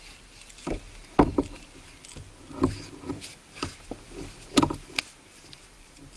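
A string of irregular knocks and thumps from a freshly caught fish being held and unhooked on a kayak, as the fish and the angler's hands and lure knock against the boat. The loudest come about a second in and about four and a half seconds in.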